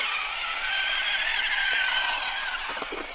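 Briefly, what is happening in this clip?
Small electric motors and gearboxes of a toy radio-controlled tank-track chassis whining as it drives, the pitch rising and falling with the throttle, with squeaks and creaks from the tracks. The sound breaks off briefly again and again.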